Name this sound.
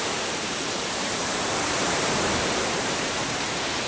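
wind and sea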